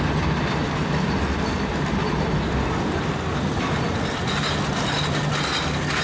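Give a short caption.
Street tram approaching along its rails and passing close by.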